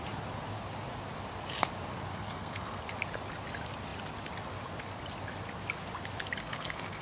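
Shallow stream trickling over stones, with scattered small splashes and drips and one sharper, louder splash about one and a half seconds in.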